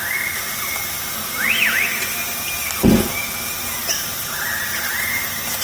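Birds calling in the background: short whistled notes and one quick rising-and-falling call. A single low thump about three seconds in is the loudest sound.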